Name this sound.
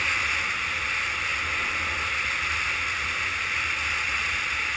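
wind noise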